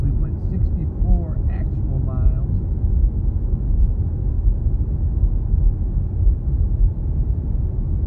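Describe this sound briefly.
Steady road and tyre noise heard inside the cabin of a Tesla Model S 85D cruising at about 60 mph, with no engine note. Voices talk in stretches over it.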